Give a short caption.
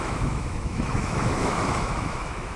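Small sea waves washing in the shallows.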